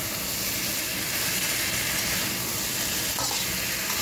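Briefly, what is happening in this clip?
Chicken pieces sizzling as they are stir-fried in a wok, with the metal spatula now and then clacking and scraping against the pan.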